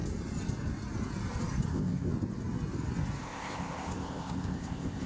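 Steady rumbling wind and road noise from a recumbent trike on the move.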